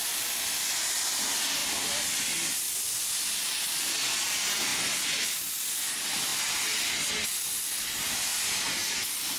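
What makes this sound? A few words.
steam locomotive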